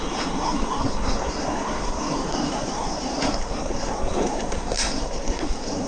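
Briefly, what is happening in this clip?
Night insects, crickets, trilling steadily at a high pitch over the footsteps and rustle of someone walking.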